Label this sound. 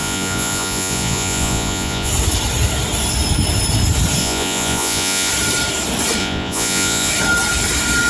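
train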